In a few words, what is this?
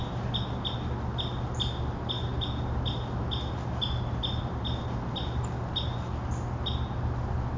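chirping animal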